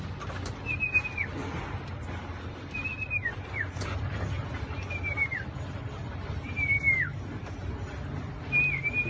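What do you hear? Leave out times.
Husky-type puppies whining.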